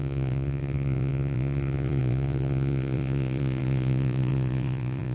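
A vehicle engine running steadily with a fast, even pulse while travelling along the road.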